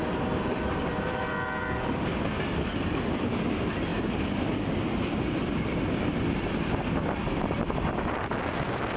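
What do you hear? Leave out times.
Freight train of tank cars and covered hoppers rolling past, with steady wheel and rail noise and some clickety-clack.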